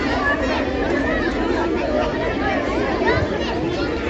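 Chatter of many children's voices at once, an overlapping babble in which no single speaker stands out.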